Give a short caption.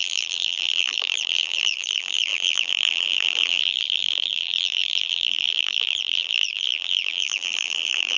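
A large flock of Khaki Campbell ducklings peeping together in a dense, unbroken chorus of high, rapid calls.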